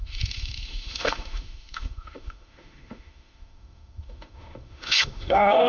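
Low steady rumble of wind and boat noise on the open water, with a short hiss about a second in. Near the end a man gives a loud, drawn-out excited shout.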